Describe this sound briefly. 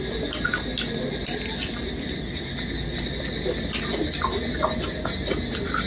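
Close-miked eating by hand: scattered wet mouth clicks, lip smacks and chewing as rice mixed with curry is eaten, over a steady faint high-pitched background tone.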